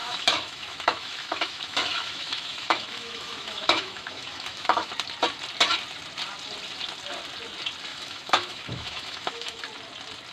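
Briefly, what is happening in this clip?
Cubes of pork sizzling in hot oil in a metal wok, browning, while a metal spatula stirs them with frequent scraping clinks against the pan.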